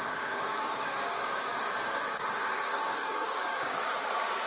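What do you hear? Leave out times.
Handheld hair dryer switched on, blowing steadily with a faint motor whine as it dries a section of hair over a paddle brush.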